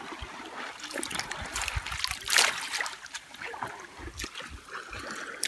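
Light splashing and trickling of shallow lake water, with scattered small clicks and low rumbles.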